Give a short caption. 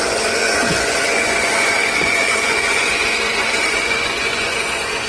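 A model paddle steamer's motor and paddle wheels running steadily: a whine with a few held tones over a hiss of churned water, slowly growing fainter.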